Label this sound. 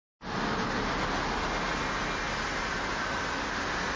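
road traffic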